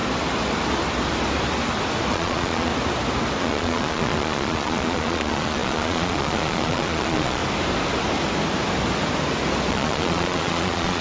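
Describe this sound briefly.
Underground cave waterfall rushing steadily.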